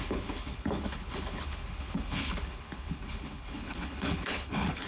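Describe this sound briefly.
Cardboard parcel box being handled and opened by gloved hands: irregular scrapes, taps and rustles of cardboard and packaging.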